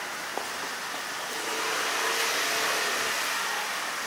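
Steady outdoor city ambience: an even background hiss of distant traffic, swelling slightly partway through, with a single faint click about half a second in.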